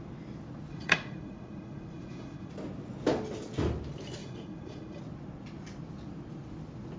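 Small tools being set down on a wooden desk over a steady room hum: a sharp click about a second in, two knocks around three and a half seconds in, and a few light clicks near the end.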